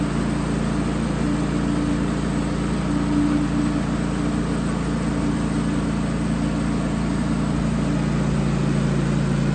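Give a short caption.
Wood-Mizer portable bandsaw sawmill running under load, its engine driving the band blade through a 30-inch pine log in a steady drone.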